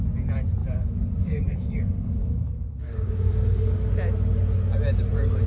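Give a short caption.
Cabin noise inside a moving minibus.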